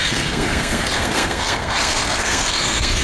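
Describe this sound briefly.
HPI Savage XS Flux brushless electric RC mini monster truck driving across grass.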